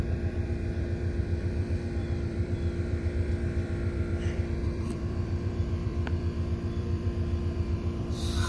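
Amtrak Superliner bilevel passenger cars rolling slowly past: a steady low rumble of wheels on rail with a constant hum. Near the end a train horn starts to sound.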